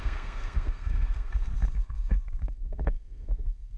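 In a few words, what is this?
wind noise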